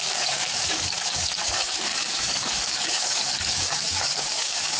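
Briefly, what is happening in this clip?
Aubergine slices frying in oil over low heat.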